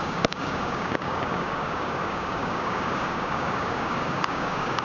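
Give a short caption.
Steady rain falling on a flooded street, a constant hiss with scattered sharp drop ticks.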